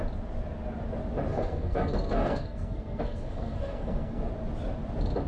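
Cabin noise of a London Overground Class 710 electric train running along the line: a steady rumble with a few short louder clatters.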